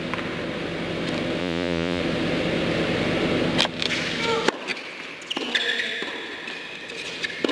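Indoor tennis hall noise, a steady hum at first. From about three and a half seconds in come a few sharp knocks, then short high squeaks of tennis shoes on the hard court.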